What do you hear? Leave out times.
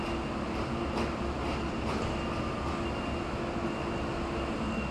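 Rail-mounted cross tie replacement machine's engine running steadily as it works along the track, with two horn blasts over it.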